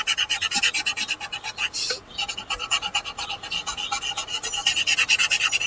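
Black marker scribbling rapidly back and forth on paper, colouring in a solid area: a faint, quick run of short scratchy strokes, several a second, with a brief pause about two seconds in.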